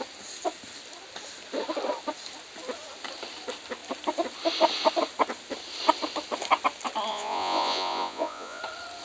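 Bantam chickens clucking softly in short notes, with a longer wavering call near the end.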